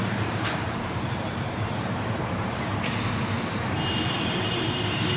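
Steady low mechanical background rumble, with a few faint clicks.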